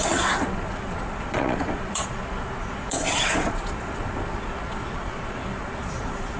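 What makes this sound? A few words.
spoon in pan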